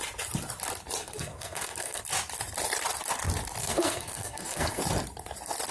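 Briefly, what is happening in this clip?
Clear plastic packaging bag crinkling irregularly as hands handle it and work it open around a soft foam squishy toy.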